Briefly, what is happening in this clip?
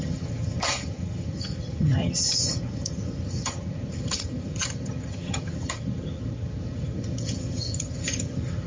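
Cardboard box and plastic packaging of a die-cast model car being handled and opened: scattered clicks and crinkles.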